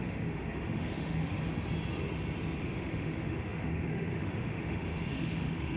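Freight train of covered hoppers and boxcars rolling slowly past: a steady rumble of steel wheels on the rails.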